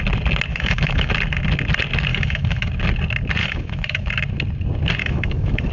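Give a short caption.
Wheelchair rolling along a path: a steady low rumble with constant fine crackling and rattling from the wheels over the surface.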